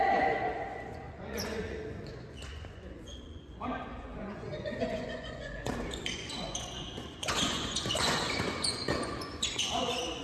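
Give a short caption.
Badminton rally.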